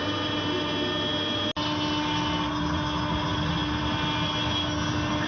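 CNC engraving router running steadily, its spindle and cutter milling a metal shoe mold: a loud even whine with several held tones over a grinding hiss. It breaks off for an instant just under one and a half seconds in and resumes.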